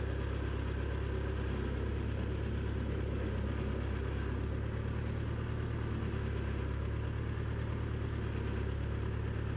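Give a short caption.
The 1975 John Deere 450B bulldozer's four-cylinder diesel engine runs steadily, heard close from the operator's seat.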